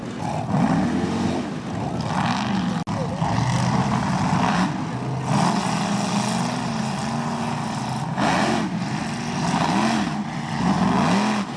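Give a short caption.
Mud-bog truck engine running hard.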